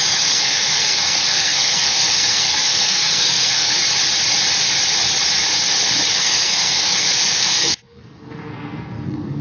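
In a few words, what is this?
hiss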